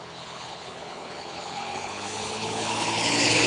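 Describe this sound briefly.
A FAS/TUA ETR.S03 electric regional train passes close by.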